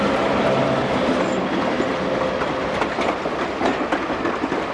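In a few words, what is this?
steam train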